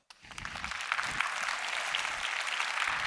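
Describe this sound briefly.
Audience applauding.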